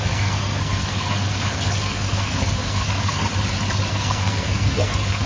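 Water running and trickling steadily into a koi pond, over a low steady hum.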